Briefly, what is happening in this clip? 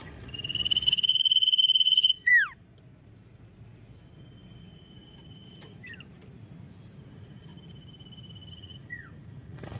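Pied triller singing.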